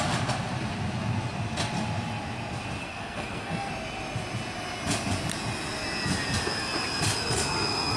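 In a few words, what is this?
tram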